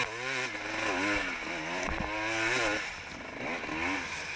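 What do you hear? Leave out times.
Off-road dirt bike engine heard from on the bike, revving up and falling back over and over as the rider works the throttle, with occasional knocks from the rough trail.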